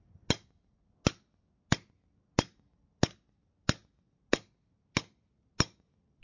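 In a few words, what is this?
hammer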